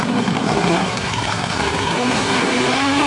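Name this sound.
race car engine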